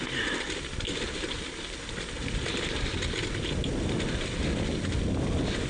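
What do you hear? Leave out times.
Wheeled dog-sled rig rolling fast over a dirt track, its wheels and frame rattling without a break, with wind rumbling on the microphone.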